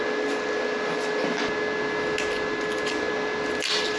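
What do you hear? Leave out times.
Small parts being handled and fitted by hand: a few light clicks.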